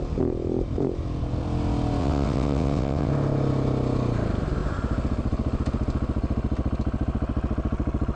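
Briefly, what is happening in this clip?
KTM 690 SMC-R single-cylinder engine heard from on the bike while riding.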